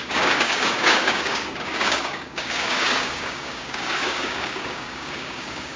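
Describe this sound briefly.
Dried mealworms poured into a jar.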